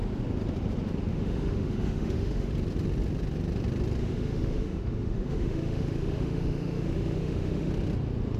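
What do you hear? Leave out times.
200cc rental go-kart engine running hard on track, its note rising and falling again and again as the throttle is opened on the straights and eased into the corners.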